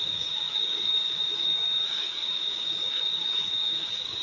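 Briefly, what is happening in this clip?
A steady high-pitched whine holds at one pitch throughout over a soft hiss.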